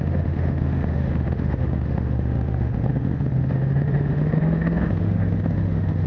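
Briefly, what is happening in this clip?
Motorcycle engine running steadily under way, heard from a camera on the bike, its pitch rising and falling gently with the throttle, over a constant rush of wind and road noise.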